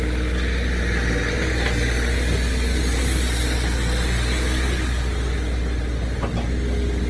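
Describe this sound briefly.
Bobcat E35 mini excavator's diesel engine running steadily under load as it works its grapple.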